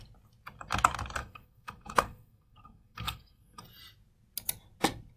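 Computer keyboard keystrokes: a quick run of key presses at the start and again about a second in, then single taps spaced about a second apart, as a mistyped word is deleted and retyped.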